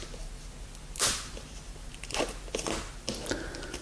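A cardboard steelbook fullslip is opened by hand, with a sharp snap at the start and another just over a second in, then a few lighter clicks and rustles of card.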